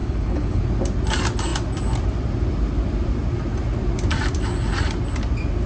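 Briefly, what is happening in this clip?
Steady low drone of running air-handling equipment, with scattered sharp clicks and knocks from hand tools on a metal duct smoke detector housing as its cover comes off and its wires are worked.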